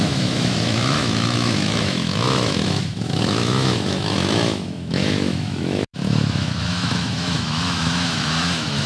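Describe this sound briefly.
Dirt bike engine revving up and down on a slippery dirt trail, its pitch rising and falling as the throttle is worked.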